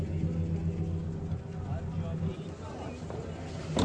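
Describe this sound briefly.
A car engine idling with a steady low hum.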